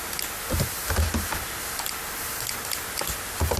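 Computer keyboard keystrokes and mouse clicks: scattered sharp clicks, with a few heavier thumping key presses about half a second in, around a second and a half, and near the end.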